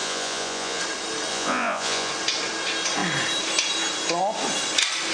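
The crankshaft of an Audi EA888 2.0 TFSI engine being lifted out of the upturned cylinder block: metal scraping and rubbing, with a few sharp knocks.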